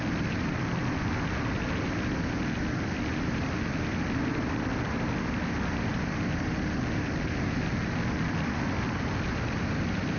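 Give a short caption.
Steady in-flight drone of a light aircraft's engine and propeller, heard from a camera mounted on its wing, with a dense rush of noise over it.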